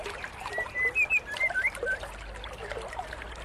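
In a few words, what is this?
shama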